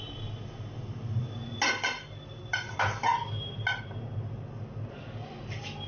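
Metal cookware clinking on a gas stove: about six sharp clinks in the first four seconds, some ringing briefly, with a steady low hum underneath.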